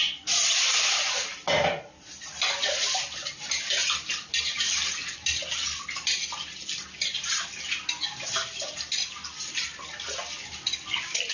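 Urad dal being washed by hand in a stainless steel pot of water: continual swishing and rubbing, with the grains and water clattering against the steel. There is a rush of water about half a second in and a sharp metal clank just after.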